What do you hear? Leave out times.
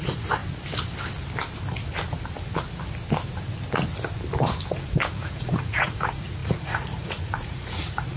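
A Pekingese dog licking its front paw.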